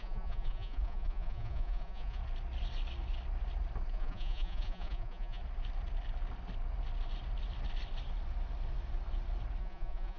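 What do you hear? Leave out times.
Steady wind and road rumble on a camera riding on a follow car down a mountain road.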